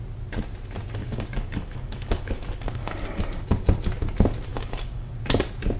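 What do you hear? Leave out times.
Paintbrush dabbing acrylic paint onto a canvas.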